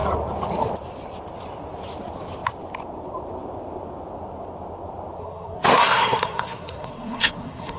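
A single shotgun shot about five and a half seconds in: a Beretta A300 Ultima Patrol 12-gauge semi-automatic firing one round of #00 buckshot. A lone sharp click comes about two and a half seconds in.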